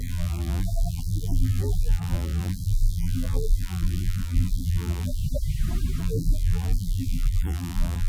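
Steady low electrical mains hum.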